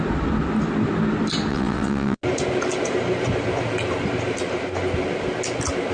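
Close-up eating sounds: wet squishing and chewing as he mixes rice and curry by hand and eats. Near the end, a few sharp crisp clicks come as he bites a raw cucumber slice. The sound cuts out for an instant about a third of the way in.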